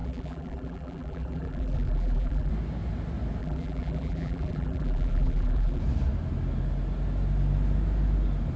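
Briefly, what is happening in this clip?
Scania N280UB CNG city bus heard from inside the passenger cabin while driving, with a steady low engine drone and road noise.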